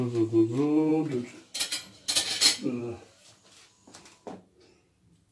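A drawn-out vocal sound, then a ceramic dinner plate clattering as it is set down on a wooden table about one and a half to two and a half seconds in, followed by a few light knocks.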